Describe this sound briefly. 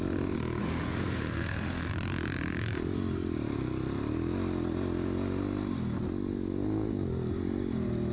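Dirt bike engine running under way, its revs rising and falling with the throttle over rough ground, with some clatter from the bike.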